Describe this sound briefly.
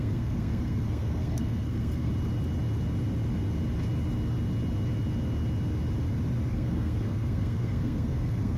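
Steady cabin noise of a jet airliner climbing out after takeoff: a deep engine drone and rushing air.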